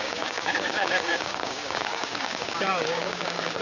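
Steady rain falling, a dense hiss with many sharp drop hits.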